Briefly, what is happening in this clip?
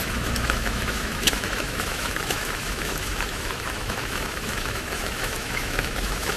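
Steady light rain falling on pavement, a continuous hiss with scattered drips ticking through it, over a low rumble.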